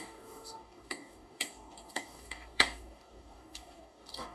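Metal fork clicking against a plate while twirling and lifting noodles: about seven sharp, separate clicks, the loudest near the middle. A faint steady whine fades out under a second in.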